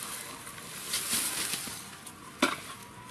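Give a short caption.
Garden fork digging potatoes out of dry, crumbly soil: repeated scraping and crunching as the tines go in and the earth is thrown up.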